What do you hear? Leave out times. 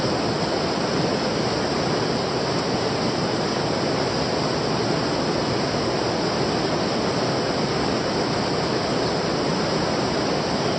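Steady rush of flowing stream water, an even hiss that does not change.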